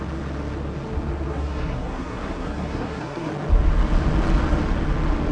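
Jet engine noise from an X-47B drone's turbofan on a carrier deck, a steady rushing hiss. About four seconds in, a deep low rumble comes in and the noise steps up louder as the engine's power rises.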